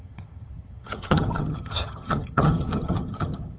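Handling noise on an aluminium boat floor: a run of loud rustling, clattering knocks that starts about half a second in, as a caught bass and a tape measure are moved about.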